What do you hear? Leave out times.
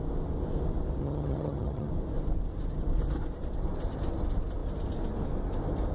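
Interior ride noise of a Prevost motor coach under way.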